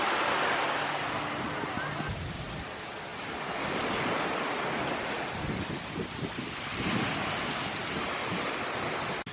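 Small waves washing onto a pebble beach, with wind buffeting the microphone.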